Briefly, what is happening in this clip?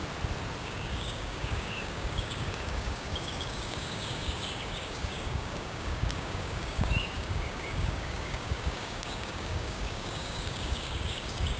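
Small woodland birds chirping in short calls over a steady low rumble and rustling.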